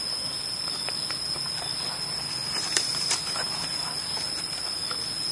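Bamboo chopsticks lightly tapping and scraping in a clay pot of fish soup, with two sharper clicks about three seconds in, over a steady high-pitched tone.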